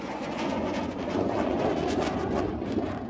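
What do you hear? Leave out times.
Saab JAS 39 Gripen fighter jet's single jet engine, loud as the jet flies past with its sound sliding down in pitch.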